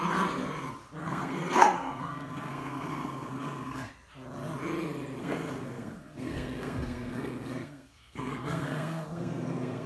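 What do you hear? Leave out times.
A Morkie and a Yorkie growling in play as they tug at a rope toy: long growling bouts broken by short pauses.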